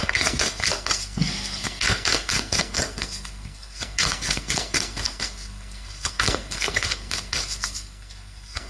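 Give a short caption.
A tarot deck being shuffled by hand.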